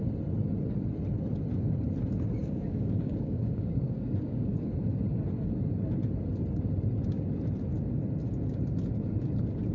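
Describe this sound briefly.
Steady cabin noise of a jet airliner on final approach: a constant low rumble of engines and airflow, with a faint steady hum.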